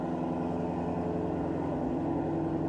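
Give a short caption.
Ford Mustang Shelby GT350's 5.2-litre flat-plane-crank V8 idling steadily.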